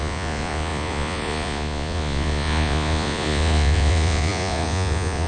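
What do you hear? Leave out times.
City street traffic: a motor vehicle passes close.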